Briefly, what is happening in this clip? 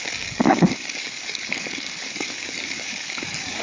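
Underwater sound through a camera housing: a steady hiss of moving water, broken by scattered sharp clicks and knocks at irregular moments.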